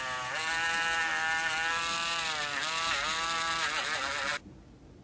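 Dremel rotary tool spinning a soft wire-wheel brush against a hand: a steady motor whine with many overtones that dips briefly in pitch a few times, then cuts off suddenly near the end.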